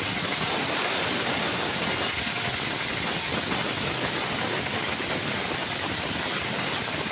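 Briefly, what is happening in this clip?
Band sawmill running and sawing a mahogany log: a loud, steady hiss with a high whine.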